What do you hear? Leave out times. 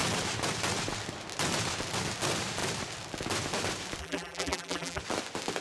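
Weco 500 g firework cake firing a fast, unbroken barrage of shots, its launches and star bursts running together into a dense string of sharp bangs and crackles.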